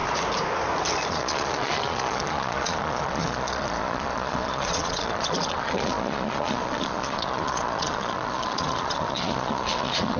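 Keys on a lanyard jangling and clicking as a key is worked in the lock of a small RV exterior hatch, the outdoor shower compartment, in a few light scattered rattles over steady background noise.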